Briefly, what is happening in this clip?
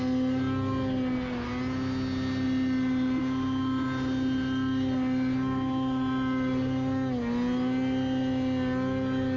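Ski-Doo Summit snowmobile's two-stroke engine running hard at high revs through deep powder. It holds a steady high pitch for long stretches.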